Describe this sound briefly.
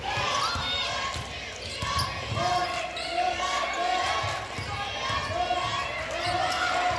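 Basketball being dribbled and bouncing on a hardwood gym floor during live play, over crowd voices echoing in a large gym.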